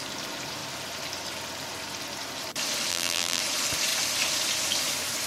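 Kingfish steaks sizzling as they simmer in masala gravy in a frying pan: a steady hiss that gets louder about three seconds in.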